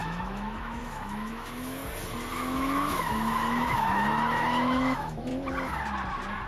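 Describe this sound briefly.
Drift car's engine revving, its pitch rising and falling over and over, while the tyres squeal and skid.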